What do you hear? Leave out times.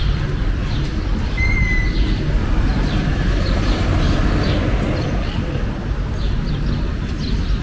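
Town-street background.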